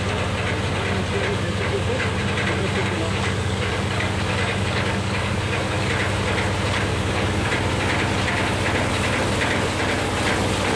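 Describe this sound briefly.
SKumar model 777 multicrop thresher running.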